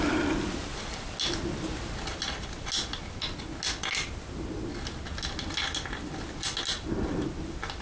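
Fingertips picking through small hard chunks of incense resin in a wooden bowl: a dozen or so sharp clicks and light rattles at irregular spacing.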